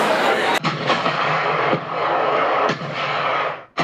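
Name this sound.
voices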